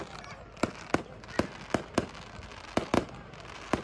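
Aerial firework shells bursting overhead in a rapid, irregular series of sharp bangs, about two or three a second.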